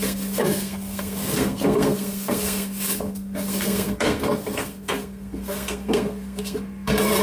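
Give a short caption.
Scattered knocks and clatter of kitchen things being handled, over a steady low hum.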